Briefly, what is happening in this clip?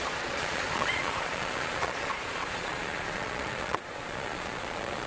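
A steady rushing hiss of outdoor noise.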